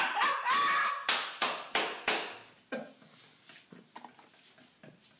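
Close-up crunching of deep-fried breaded seafood being bitten and chewed: several loud crisp crunches between about a second and a half and two seconds in, then softer chewing clicks. A brief voice-like sound comes near the start.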